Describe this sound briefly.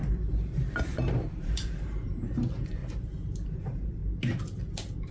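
Kitchen scissors and metal tongs clicking and clinking against a ceramic platter as a roast chicken is cut up and served.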